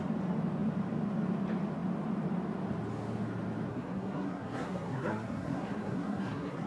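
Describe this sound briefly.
Kobe Electric Railway 1100 series train standing at a platform, its equipment giving a steady low hum.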